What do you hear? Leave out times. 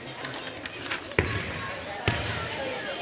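A volleyball bouncing on a hardwood gym floor: a few sharp thumps.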